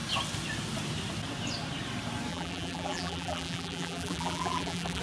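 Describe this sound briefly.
Chickens clucking faintly, with a few short, high bird chirps scattered through, over steady low background noise.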